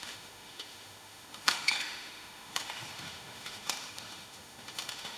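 Badminton rally: a feather shuttlecock is struck back and forth by rackets, making sharp hits about a second apart. The loudest hit comes a little under two seconds in.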